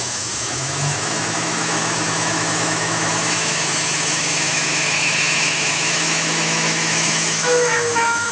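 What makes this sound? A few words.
CNC mill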